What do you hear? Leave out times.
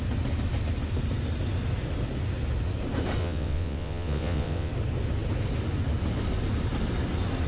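Cars of a passing intermodal freight train, double-stack container well cars and trailer flatcars, rolling by with a steady low rumble.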